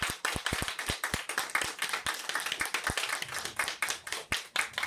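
Applause from a small audience in a small room: scattered, distinct hand claps just after a sung note ends.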